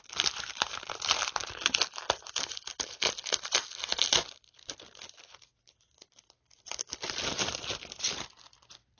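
Gift wrapping being torn open and crumpled by hand. There is a long stretch of tearing and crinkling, then a shorter second burst a few seconds later.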